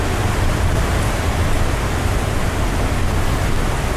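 Torrential rain falling: a steady, even hiss with a low rumble beneath it.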